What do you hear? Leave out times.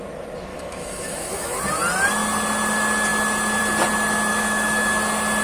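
Homemade CNC lathe starting up.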